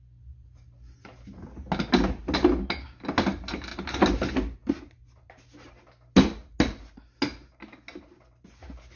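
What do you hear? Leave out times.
Hands handling plastic RotoPax fuel canisters and their mount lock knobs.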